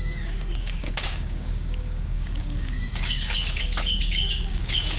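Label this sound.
birds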